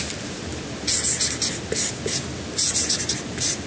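Marker pen writing on paper: short, faint scratching strokes in clusters, about a second in, around two seconds and again about three seconds in.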